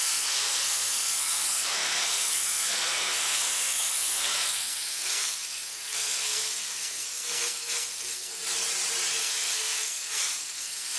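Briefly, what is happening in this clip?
Handheld angle grinder running with its disc pressed against a hardened D2 tool-steel straight-razor blade, a loud, steady grinding hiss that goes on throughout.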